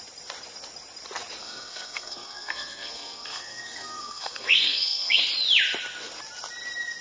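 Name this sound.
insects and birds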